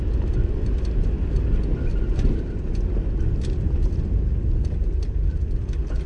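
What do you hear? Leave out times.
Off-road vehicle driving a rough dirt track: a steady low rumble of engine and tyres, with frequent small knocks and rattles from the bumps.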